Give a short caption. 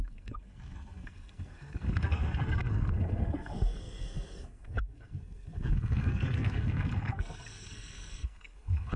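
Diver breathing underwater through a regulator.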